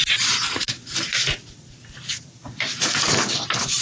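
Sheets of paper rustling as they are handled, in two spells of about a second and a half each, the second starting nearly three seconds in.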